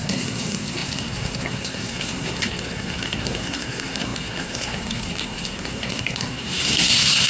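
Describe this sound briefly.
Mackerel fillets frying in olive oil in a non-stick pan: a faint sizzle while the pieces are laid in with metal tongs.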